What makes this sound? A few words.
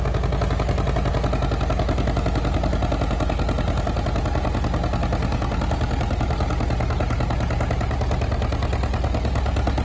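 tractor engine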